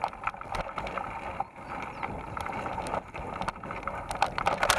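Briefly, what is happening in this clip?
Mountain bike rolling along a dirt singletrack: a steady rush of tyre and wind noise, broken by frequent sharp clicks and rattles as the bike goes over bumps.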